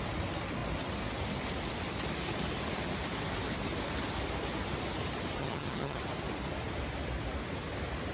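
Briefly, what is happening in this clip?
Steady rush of water pouring into a concrete trout-farm raceway, splashing at the inlet with an even, unbroken noise.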